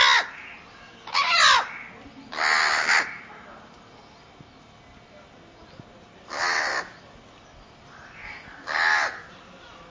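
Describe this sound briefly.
House crow (Corvus splendens) cawing over and over.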